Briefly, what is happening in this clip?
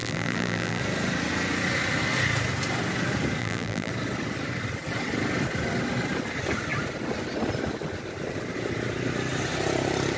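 A small motorcycle's engine running steadily while it is ridden, heard from the rider's own position with road noise.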